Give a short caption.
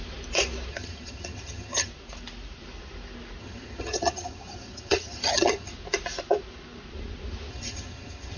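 Small clicks, taps and rustling of card and packaging as wooden stud earrings are pushed through kraft backing cards and fitted with metal backs.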